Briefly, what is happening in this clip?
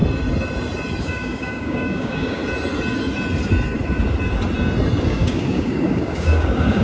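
Double-stack intermodal container cars rolling past at a grade crossing: a steady heavy rumble that swells and eases as the cars go by, with wheels clicking over the rails.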